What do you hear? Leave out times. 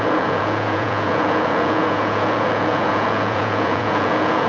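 Engine of a Montréal metro MPM maintenance service vehicle running steadily as it approaches along the track, growing slowly louder.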